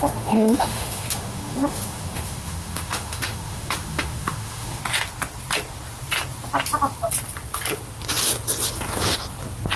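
Backyard hens clucking: one short cluck about half a second in and a few fainter clucks around two-thirds of the way through, over scattered sharp clicks of beaks pecking at feed on the dirt floor.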